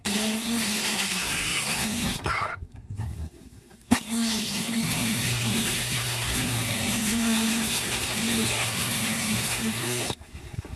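Small handheld rotary tool drilling into a wooden frame: the motor runs with a steady whine for about two seconds and stops, then starts again with a click and runs for about six seconds, its pitch wavering as the bit bites into the wood.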